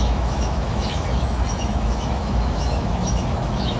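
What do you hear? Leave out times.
Outdoor ambience of small birds chirping and twittering on and off, over a steady low background rumble.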